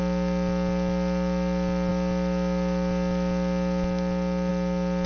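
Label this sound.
hum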